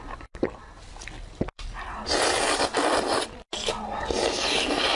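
Close-up eating sounds: noisy slurping of noodles and other mouth noises. They come in short spliced pieces that cut off abruptly several times.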